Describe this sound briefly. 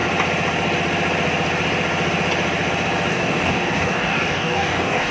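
An engine idling steadily.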